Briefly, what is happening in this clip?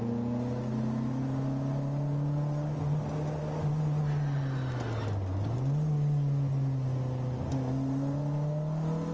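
Simca 1000 Rallye's rear-mounted four-cylinder engine heard from inside the cabin, driven hard through the gears. Its pitch climbs and falls with the revs.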